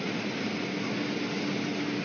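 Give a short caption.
Automatic tunnel car wash running, heard from inside a car: a steady machinery noise with water spray and cloth brush strips swishing over the car.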